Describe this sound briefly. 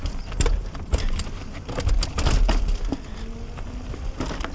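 Mountain bike riding down a rough dirt trail, recorded on a GoPro Session: a constant wind rumble on the microphone with frequent clattering knocks and rattles as the tyres hit roots and rocks.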